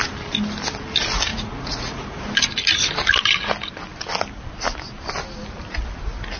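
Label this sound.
dry leaves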